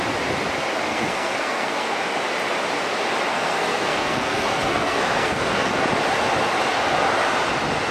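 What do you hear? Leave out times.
Train rolling past on the tracks.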